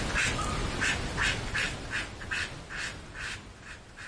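Felt-tip marker colouring on paper: faint, quick scratchy strokes, about four or five a second, growing fainter toward near silence.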